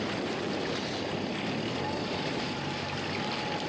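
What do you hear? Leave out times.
Wind on the microphone over the wash and slap of choppy sea water around a small boat.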